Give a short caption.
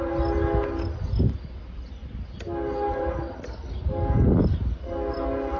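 Multi-chime air horn of an approaching diesel locomotive, heard from a distance, sounding long, long, short, long: the standard signal for a grade crossing. A low wind rumble sits underneath, with a regular high chirping behind it.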